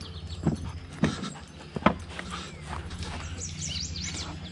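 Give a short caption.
Footsteps on a wooden dock: a few sharp knocks on the boards.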